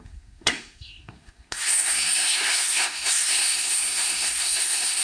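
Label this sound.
air blow gun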